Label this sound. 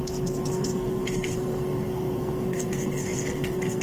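paintbrush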